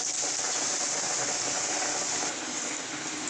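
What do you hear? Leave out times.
Besan-battered bread pakoras frying in hot oil.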